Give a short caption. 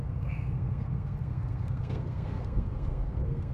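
Charter boat's engine running steadily, a low drone.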